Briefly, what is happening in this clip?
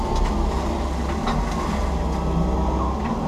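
Komatsu PC160 excavator's diesel engine and hydraulics running steadily under load as the boom and bucket dig, heard from inside the cab.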